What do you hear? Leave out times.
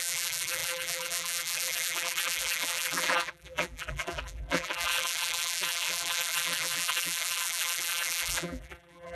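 Sheet of 150-grit sandpaper rubbed by hand in quick back-and-forth strokes across the bottom of a wooden produce box.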